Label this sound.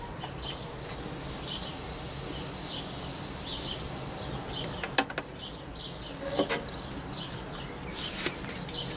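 vacuum chamber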